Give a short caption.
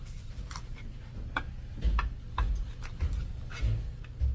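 Handling noise from Trek Madone Gen 6 seatpost and clamp parts being picked up, turned and set down on a paper-covered table.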